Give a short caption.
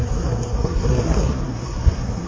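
Suzuki DR350SE's single-cylinder four-stroke engine running as the trail bike rides along a stony track, with a steady low rumble of wind on the microphone.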